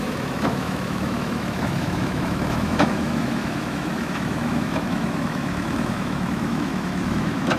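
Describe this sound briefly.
JCB 3DX backhoe loader's diesel engine running as the machine drives and levels soil.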